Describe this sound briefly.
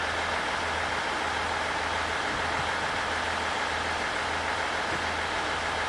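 Diesel railcar engine running steadily with a low, evenly pulsing throb.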